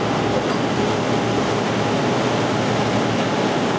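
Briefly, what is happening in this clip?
Hydraulic breaker on a B800 demolition machine hammering without a break at a furnace's refractory brick lining, knocking the bricks loose. A high ringing tone sounds over the hammering at times.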